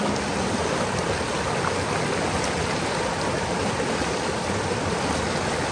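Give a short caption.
Steady rushing of a stream's running water.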